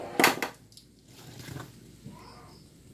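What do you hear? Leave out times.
A pet's short calls, a few times.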